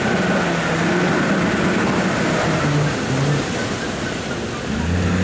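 Two Land Rover Discovery 4x4s driving through a river, engines running under a constant rush of splashing water. The engines rev up about four and a half seconds in.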